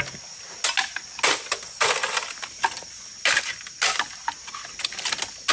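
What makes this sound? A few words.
knocking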